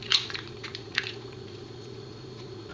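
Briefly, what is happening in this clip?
Pembroke Welsh Corgi chewing a crunchy dried buffalo trachea strip: irregular runs of crisp cracking crunches.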